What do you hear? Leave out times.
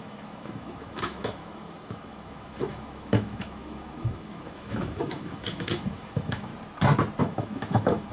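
Plastic Lego bricks clicking and snapping together and tapping on a wooden tabletop, in scattered single clicks.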